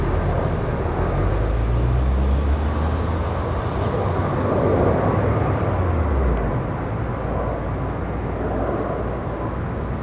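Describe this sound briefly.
Twin-engine jet airliner on landing approach: a steady rumble of jet engine noise that swells and eases several times, with a faint steady whine.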